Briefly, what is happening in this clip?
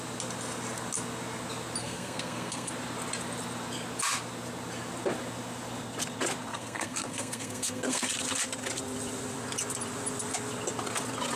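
Small metal engine parts and hand tools clinking and tapping as they are handled on a workbench: irregular metallic clicks and knocks, a few louder than the rest, over a steady low hum.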